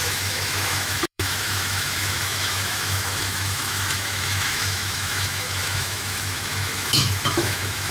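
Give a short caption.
Eggs, tomatoes and habanero peppers sizzling steadily in a frying pan as a spatula stirs through them.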